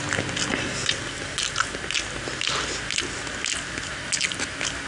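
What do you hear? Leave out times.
A person chewing crusty egg-dipped toast close to the microphone.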